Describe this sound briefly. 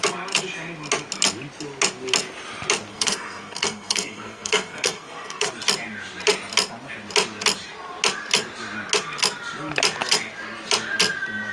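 Wooden pendulum clock ticking: the pallets of a wooden anchor escapement striking the teeth of a wooden escape wheel.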